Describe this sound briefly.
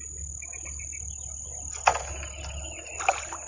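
Steady high-pitched insect drone, with a lower pulsed trill chirping on and off.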